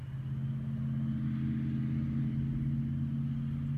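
Steady low engine hum of unchanging pitch, growing louder over the first second and then holding.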